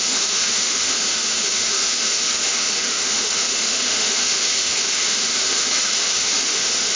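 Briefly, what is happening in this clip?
Steam locomotive Tornado, a Peppercorn A1 Pacific, standing still with a loud, steady hiss of escaping steam that does not change.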